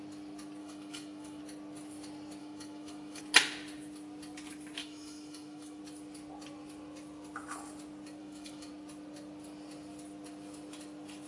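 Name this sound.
spice shaker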